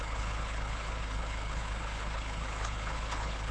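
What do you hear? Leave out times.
Heavy farm machine's engine idling steadily.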